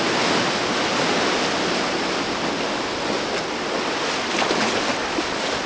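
Rushing, churning water of a speeding Formula 45 yacht's wake washing through the canal, slowly fading as the boat pulls away.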